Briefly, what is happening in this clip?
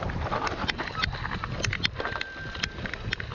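Mountain bike rolling over a rough, stony trail: tyres grinding over loose rock with frequent sharp clicks and rattles from the bike, over a steady low rumble.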